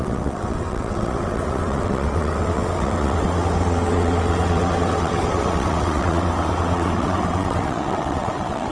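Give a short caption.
An InterCity 125 (HST) Class 43 diesel power car running past at low speed on its MTU V16 engine.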